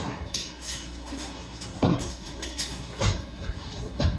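A dog barking in the background: several short barks spaced about a second apart, the loudest about two seconds in.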